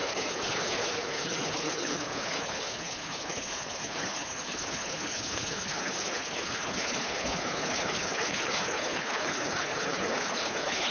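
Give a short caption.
Standard Gauge tinplate toy trains running on three-rail metal track: a steady rumbling clatter that blends into the constant background noise of a large hall.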